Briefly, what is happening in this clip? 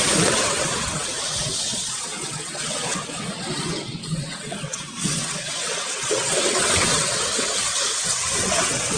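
Small sea waves washing and lapping.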